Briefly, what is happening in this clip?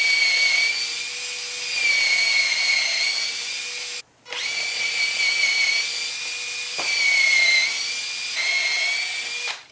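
Cordless drill boring pilot holes through a thick softwood block: a long run of the motor under load, its pitch wavering, with one short break.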